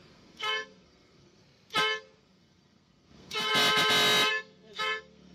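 Pair of trumpet horns sounding a two-tone chord in four blasts: two short toots, a long blast of about a second, then one more short toot. The horns are being tested while they are fitted to the truck, set up to sound like a Hino RK horn.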